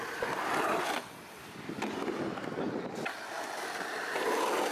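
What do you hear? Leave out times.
Skateboards rolling and clacking on wooden ramps and concrete, with sharp board and truck impacts.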